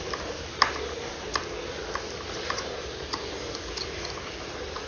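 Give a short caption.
Irregular small clicks and taps of a long screwdriver on the screws of a brushless motor mount as they are tightened bit by bit.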